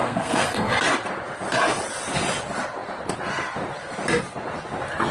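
Eating sounds: spoons and forks clicking and scraping on plates as people eat noodles, a few short sharp clicks over a faint room hiss.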